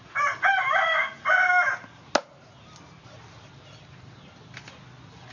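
A rooster crowing once, a call of about one and a half seconds in three linked parts. Just after it comes a single sharp knock of a knife striking a wooden chopping board.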